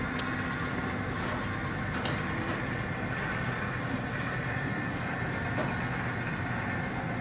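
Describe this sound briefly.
IDEXX Quanti-Tray Sealer running with a steady low hum as it draws a sample tray through to heat-seal it, with a few faint clicks of the tray and insert being handled.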